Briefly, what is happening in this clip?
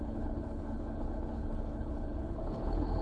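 Mercedes-Benz Citaro city bus engine idling steadily, heard from the rear of the stationary bus.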